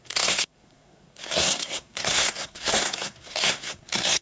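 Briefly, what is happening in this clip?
Hands squeezing and pressing slime, foam-bead slime among them.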